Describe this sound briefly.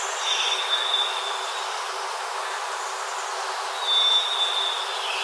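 Small songbirds singing.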